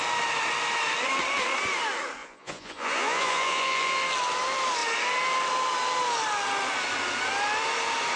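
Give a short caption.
Stihl MSA 120 C battery-powered electric chainsaw cutting through a log, its motor whine dipping and rising in pitch as the chain bites.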